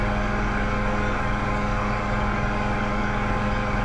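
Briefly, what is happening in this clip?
Mosquito ultralight helicopter in steady forward flight, its engine and rotor running at a constant, unchanging pitch as heard from the pilot's seat in the cockpit.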